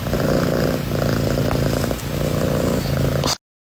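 A domestic cat purring faintly and steadily; the sound cuts off abruptly about three and a half seconds in.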